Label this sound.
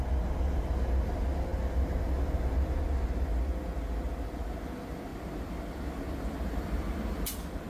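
freight train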